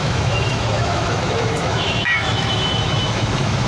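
Potatoes and parwal frying in oil in a kadai as chopped tomatoes are tipped in and stirred with a steel spatula, over a steady low rumble. There is a brief scrape about two seconds in.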